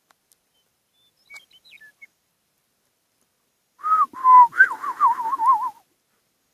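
Whistling, about two seconds long starting about three and a half seconds in: a couple of held notes, then a quick wavering up and down around one pitch. A few faint, short, high chirps come a couple of seconds earlier.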